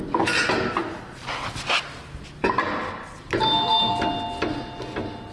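Metal clanks and scrapes from a two-post car lift's steel arms and pads being swung and set under a car. Past the middle, one clank is followed by a ringing tone that lasts about two seconds.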